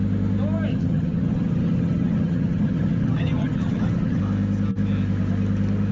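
Lamborghini Huracán's V10 engine idling steadily at low revs, a deep even hum with no revving.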